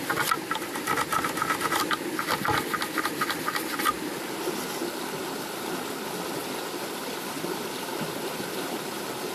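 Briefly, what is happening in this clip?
Machete blades striking green bamboo.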